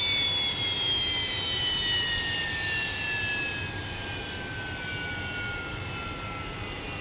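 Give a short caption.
Fokker F28's rear-mounted Rolls-Royce Spey turbofan engines running at idle with a steady high whine over a rushing hiss.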